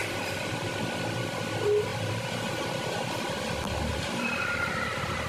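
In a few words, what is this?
chicken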